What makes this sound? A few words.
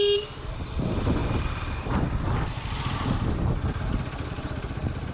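traffic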